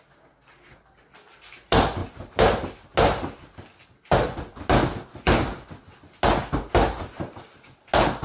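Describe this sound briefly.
Boxing-gloved punches landing on a freestanding torso punching dummy's padded chest protector and head.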